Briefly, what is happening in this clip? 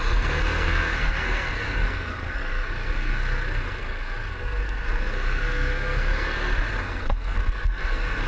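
Yamaha ATV engine running as the quad is ridden along a dirt trail, its pitch rising and falling with the throttle.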